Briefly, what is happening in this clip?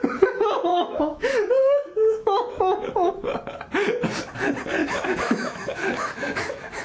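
Two men laughing hard together.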